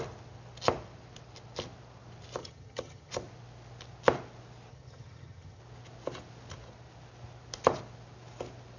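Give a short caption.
Chinese cleaver knocking on a wooden cutting board as it slices scallion whites into thin shreds.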